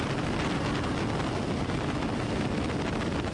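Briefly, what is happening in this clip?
BMW S1000RR inline-four engine running at a steady highway cruise, heard from the rider's position under heavy wind rush on the microphone.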